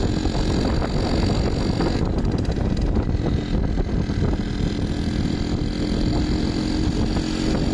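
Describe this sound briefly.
Yamaha RX100's two-stroke single-cylinder engine running as the bike is ridden, its note rising and falling with the throttle.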